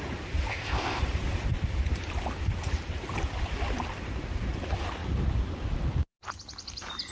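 Wind buffeting the microphone, a heavy rumbling noise with a few faint knocks. About six seconds in it cuts to silence for a moment, then comes back quieter with light clicks.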